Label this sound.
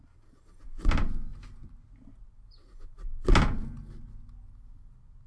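pumpkin carving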